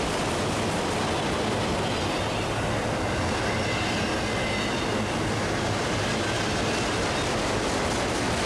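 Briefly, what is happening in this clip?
Freight train of autorack cars rolling past: a loud, steady rolling noise of steel wheels on rail, with a faint high wheel squeal that comes and goes several times.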